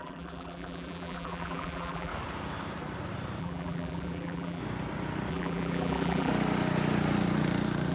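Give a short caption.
A motor vehicle driving past.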